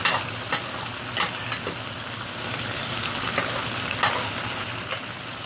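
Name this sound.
frying pan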